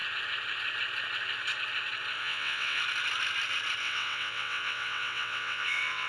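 Sound-equipped HO-scale diesel locomotive running on DCC track, its onboard speaker playing a steady diesel engine sound as it moves along the rails, with a short high tone about five and a half seconds in. The locomotive is running erratically and jerkily, a fault that the owner puts down to either his track soldering or his Digitrax system.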